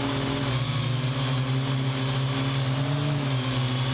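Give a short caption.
Parrot AR.Drone quadcopter's four electric motors and propellers humming steadily in flight, heard close up, wavering slightly in pitch.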